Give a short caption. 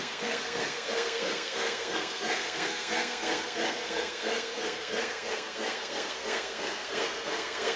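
O-scale three-rail model steam locomotive pulling passenger cars around the track, with a steady hum and a rhythmic steam hiss.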